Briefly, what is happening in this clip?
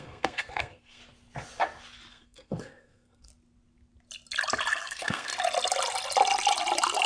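Water poured from a height into a tall drinking glass.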